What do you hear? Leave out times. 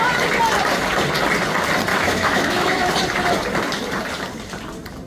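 Audience clapping.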